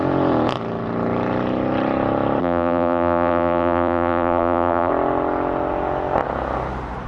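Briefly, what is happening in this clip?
Mercedes CLS 63 AMG S twin-turbo V8 accelerating hard.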